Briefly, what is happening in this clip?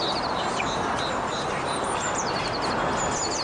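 Small songbirds singing.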